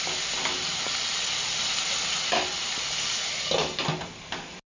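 Tomato-onion masala sizzling in a nonstick pan as a wooden spatula stirs it, with a sharp tap about halfway through. Near the end a glass lid is set down on the pan with a clink, the sizzle drops away, and the sound cuts off suddenly.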